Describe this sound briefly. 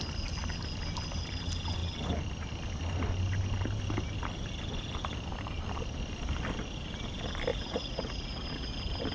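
Night insects calling in an evenly repeating chorus.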